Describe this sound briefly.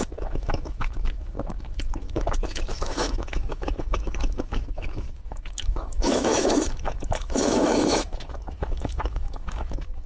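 Close-miked eating sounds.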